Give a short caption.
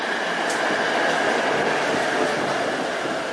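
A PCC streetcar rolling past on its rails.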